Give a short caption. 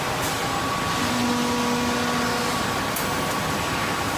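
Automatic wood panel jointing and cutting line running.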